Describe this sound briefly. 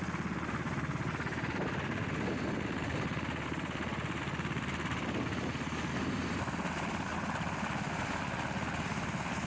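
UH-60 Black Hawk medevac helicopter running on the ground with its rotors turning, a steady rotor and turbine noise.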